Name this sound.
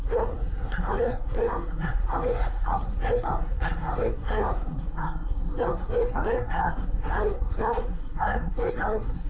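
dog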